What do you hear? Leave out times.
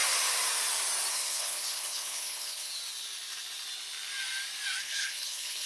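Bosch GWS 11-125 CE angle grinder's brushed motor free-running without a disc, a steady high whine.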